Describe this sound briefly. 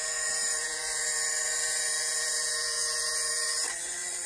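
Small homemade DC-motor mini drill with a brass chuck whining steadily as its fine bit drills into a plastic sheet.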